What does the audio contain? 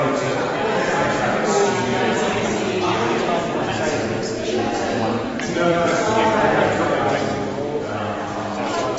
Soundscapes > Indoors
LNDN SOUNDS 008
Some snippets of talking recorded in an art gallery in central London. lots of overlapping echoing voices, mostly indiscernable. Unprocessed sound, captured with a Zoom H6
ambient, english, indoors, london